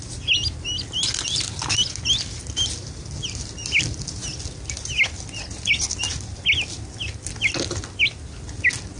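Natal spurfowl giving short, faint clucking notes, about two a second, as they feed together on seed, with scattered light taps of beaks pecking.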